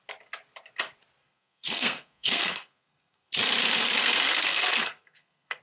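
Parkside air impact wrench hammering on a bolt: two short bursts, then one longer run of about a second and a half that slows as it stops. A few light metal clicks come before the bursts.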